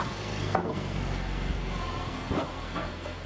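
Engine of a custom Suzuki TL1000R motorcycle, stroked to 1300 cc, idling steadily after starting suddenly about a third of half a second in. Two brief sharp sounds come through the idle, about a second and two and a half seconds in.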